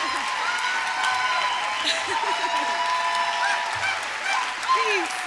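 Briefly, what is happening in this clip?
A large audience applauding and cheering, with whoops and shouts from many voices over the clapping.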